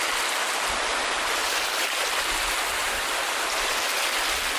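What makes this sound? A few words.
ocean waves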